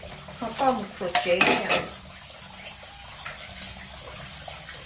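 Ceramic plates clinking and scraping against each other as they are washed by hand, with tap water running into the sink. The clinks are loudest in the first two seconds, then fall to lighter, scattered knocks.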